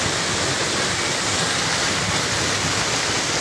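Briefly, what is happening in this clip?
Waterfall rushing, a steady roar of falling water that grows gradually louder.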